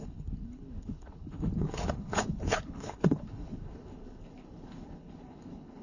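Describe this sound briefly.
Fish being handled and rubbed with lime in a plastic bucket.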